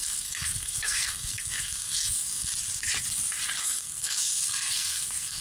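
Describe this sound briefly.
Sucuk sausage slices and eggs sizzling in a wide steel saç pan over a wood fire, with a steady hiss and frequent sharp spattering pops.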